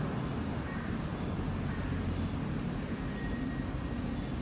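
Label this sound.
road traffic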